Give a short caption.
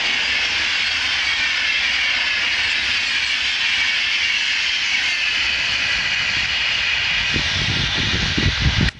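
InterCity train hauled by DB class 120 and class 101 electric locomotives passing at about 200 km/h. A rush of wheels on rail and air grows steadily louder as it approaches.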